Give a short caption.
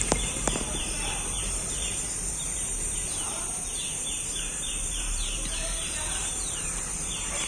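Outdoor garden ambience.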